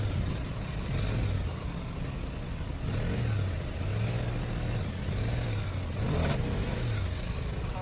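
BMW G 310 R's single-cylinder engine and exhaust running in second gear at a crawl, its pitch rising and falling with small throttle openings about once a second.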